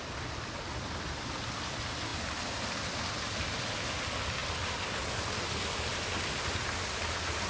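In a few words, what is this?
stream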